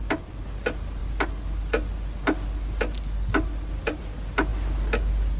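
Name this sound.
bomb timer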